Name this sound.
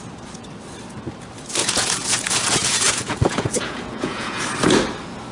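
plastic wrap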